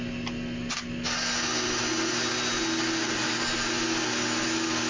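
A WEN benchtop lathe spins an abrasive disc with a steady motor hum. About a second in, a thin metal toy axle, turned in a cordless drill, is pressed against the disc to polish it, giving a loud, even grinding hiss over a wavering drill-motor whine. The grinding stops abruptly about a second before the end.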